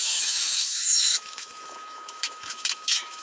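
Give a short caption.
Abrasive chop saw cutting metal bar.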